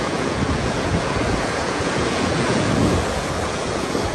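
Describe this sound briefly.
Wind buffeting the microphone in gusts, over a steady rush of surf.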